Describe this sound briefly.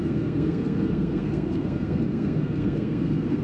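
Steady low rumble inside the cabin of a Boeing 737 as it taxis, its jet engines running at low power.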